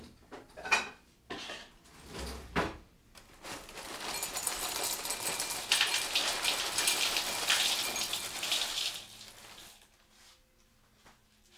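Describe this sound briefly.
Dishes and utensils knocking a few times.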